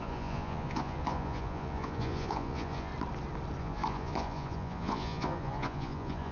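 Sharp smacks of a small rubber handball during a rally: struck by a bare or gloved hand and hitting the concrete wall and court, about half a dozen in all, with shoe scuffs between them over a steady low rumble.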